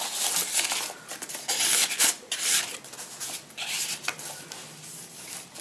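Paper cards and pages of a handmade journal rustling and rubbing as they are handled and turned, in irregular bursts that grow quieter in the last couple of seconds.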